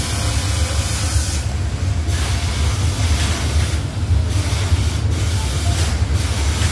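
Paint spray gun hissing in repeated bursts of a second or two, with short breaks between them, over a steady low hum.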